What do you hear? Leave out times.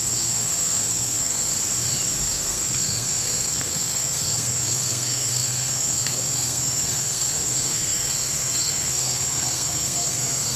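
Crickets and other insects calling steadily in a continuous high drone.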